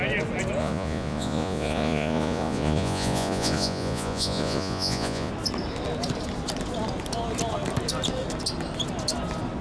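A football being kicked and bouncing on a hard outdoor court, with players' voices calling out; the sharpest kicks come about two and a half and seven and a half seconds in.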